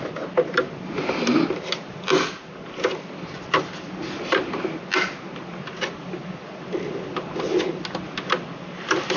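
Flathead screwdriver prying at the plastic case of an Arcadyan ARC-XCI55AX cube gateway: irregular sharp plastic clicks and ticks with light scraping, as the top cover's snap clips are worked loose. The two loudest snaps come about two and five seconds in.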